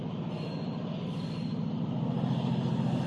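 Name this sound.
diesel locomotive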